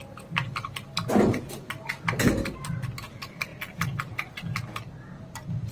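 Small metal whisk beating eggs in a glass bowl: a fast run of light clicks as the wires strike the glass, several a second, with two louder rushing noises between about one and three seconds in, the clicking thinning out near the end.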